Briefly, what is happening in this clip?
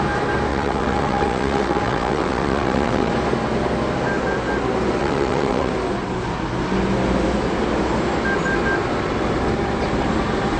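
Heavy bulldozer diesel engines running steadily.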